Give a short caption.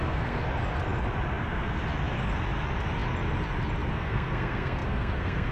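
Steady road and traffic noise from a vehicle moving along a busy city street, mostly a low rumble with an even hiss above it.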